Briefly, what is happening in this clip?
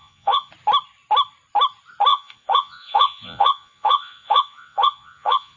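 White-breasted waterhen calling.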